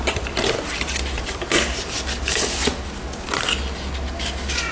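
Cardboard packaging being handled and closed up: a run of light clicks, taps and rustles, with one sharp knock about one and a half seconds in.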